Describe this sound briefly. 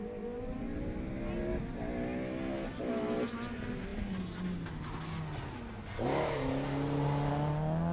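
Rally car engines revving hard through a tight chicane. One car accelerates away, its pitch climbing and dropping back with each of several upshifts as it fades.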